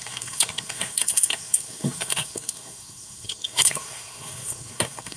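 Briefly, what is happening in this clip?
Irregular metallic clicks and clinks of steel locking pliers gripping, turning and knocking against a metal hose clamp and fittings on an engine's intake.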